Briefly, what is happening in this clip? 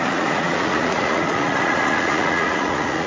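Oslo tram passing close by.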